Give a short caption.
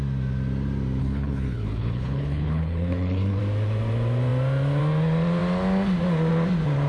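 Suzuki GSX-S1000's inline-four engine accelerating hard.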